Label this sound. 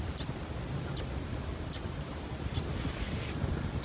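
snow bunting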